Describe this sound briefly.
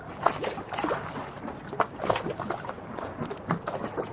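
Harbour waves lapping and sloshing: a steady wash of water broken by frequent irregular splashes and gurgles.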